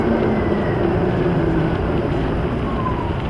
Sound effects > Vehicles
Tram00050160TramArriving
Tram arriving to a nearby stop. Recorded during the winter in an urban environment. Recorded at Tampere, Hervanta. The recording was done using the Rode VideoMic.
tram, winter, transportation, vehicle, city